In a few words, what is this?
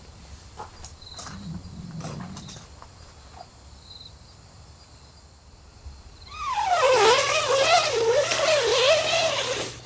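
zipper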